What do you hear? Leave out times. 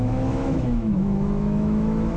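Car engine heard from inside the cabin, its revs rising and falling as it is driven.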